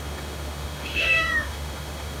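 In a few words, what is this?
cat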